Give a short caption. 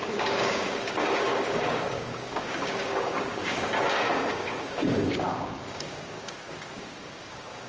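Indistinct voices of a small group of people talking at a distance, with a few short knocks.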